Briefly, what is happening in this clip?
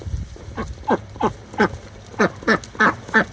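A flock of domestic ducks quacking.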